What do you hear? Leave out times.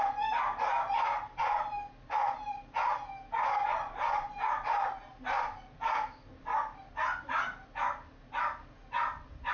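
Dogs barking like crazy.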